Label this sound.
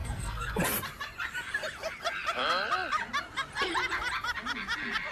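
laughter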